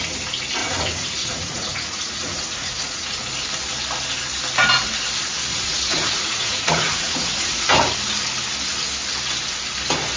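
Cut drumstick (moringa) pods sizzling as they fry in hot oil in a wok. A metal spatula stirs them, knocking sharply against the pan about five times.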